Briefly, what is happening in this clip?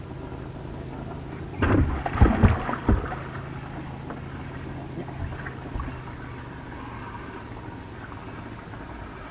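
Handling noise on a bass boat.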